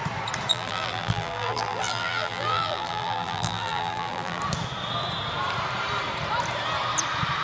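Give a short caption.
Volleyball being played in a large hall: scattered sharp slaps of the ball being hit and landing, over constant chatter and calls from players and spectators.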